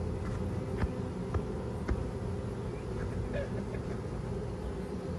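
Honey bee swarm buzzing, a steady low hum from the massed bees, with a few light clicks in the first half.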